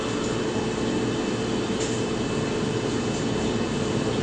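Refrigerator serving as a fermentation chamber, its cooling unit running with a loud, steady hum while it chills the beer to near freezing.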